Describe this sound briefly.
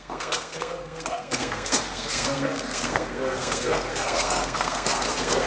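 Several people's boots crunching on gravel in quick, irregular steps as they move in a group.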